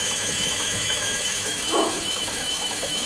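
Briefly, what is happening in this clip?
Samsung 7 kg washing machine's brushed motor, running on newly replaced carbon brushes, drives the drum by its belt.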